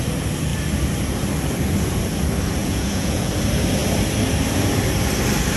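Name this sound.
traffic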